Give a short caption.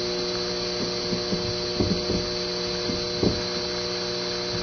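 Steady electrical mains hum, with a few faint clicks and taps as a brake piston is pressed by hand into the bore of a rebuilt ATE fixed brake caliper.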